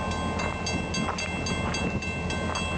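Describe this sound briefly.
Diesel locomotives running as they approach slowly, a steady low engine drone with thin, steady high tones over it.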